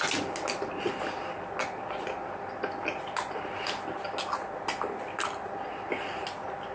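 A person chewing a mouthful of Subway sandwich with the mouth closed: soft, irregular wet smacks and clicks, over a faint steady hum.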